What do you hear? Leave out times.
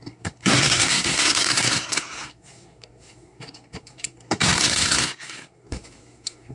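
Cordless impact driver hammering a 10 mm fender bolt in three bursts, the first the longest, with small clicks and clatter of tool and socket between them.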